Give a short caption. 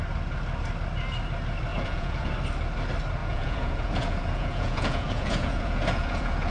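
Narrow-gauge Lyd2 diesel locomotive running past with a train of wooden passenger coaches, its engine a steady low drone.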